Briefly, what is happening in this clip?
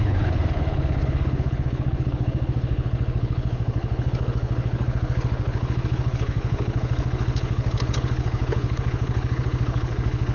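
Junak M12 Vintage 125 cc single-cylinder engine running under way, its pitch rising and falling.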